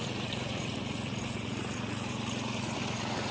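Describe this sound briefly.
A steady engine hum runs throughout under a loud rushing hiss.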